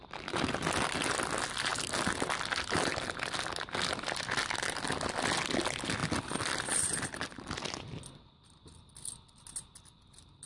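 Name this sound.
coins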